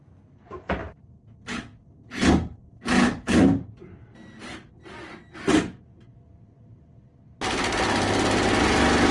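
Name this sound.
saw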